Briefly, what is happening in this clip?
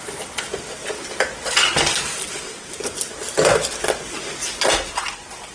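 Steel electrical back box being pressed and worked into wet bonding plaster in a wall hole: scattered metallic knocks and scrapes.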